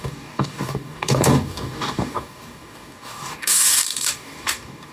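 Argus C33 rangefinder camera being handled and its back opened: a few small clicks, a louder knock about one and a half seconds in, a brief scraping rustle around four seconds, then a couple more light clicks.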